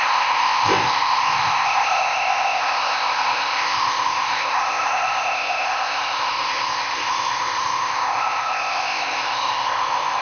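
Handheld hot-air dryer blowing steadily, drying freshly applied paint; its sound shifts slightly as it is waved back and forth over the work.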